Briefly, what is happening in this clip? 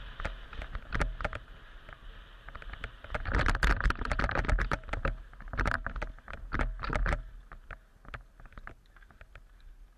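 Mountain bike riding fast over a rough grass trail: a steady rush of air and tyre noise with scattered clicks and knocks as the bike rattles over bumps.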